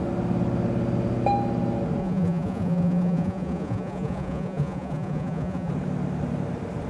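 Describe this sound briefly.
Inside a moving city transit bus.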